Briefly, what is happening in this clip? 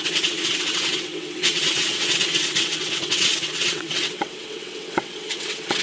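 Kitchen prep sounds: a knife tapping and cutting on a wooden chopping board, with clicks and clattering throughout.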